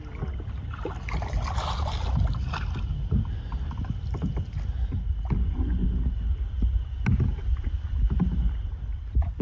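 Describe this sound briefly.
Canoes being paddled on still water: paddle strokes with occasional sharp knocks against the canoe.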